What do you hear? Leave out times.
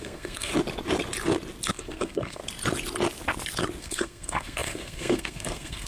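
A frozen block of shaved ice being bitten and chewed.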